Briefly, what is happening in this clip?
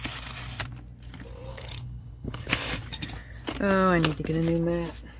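Heavy brown paper packaging being handled and cut along a ruler on a cutting mat: rustling and scraping, with scattered clicks and knocks of the ruler and tools.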